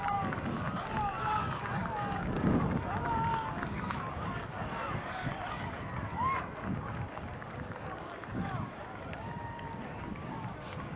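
A crowd of spectators shouting and cheering runners on, many voices yelling over one another at once.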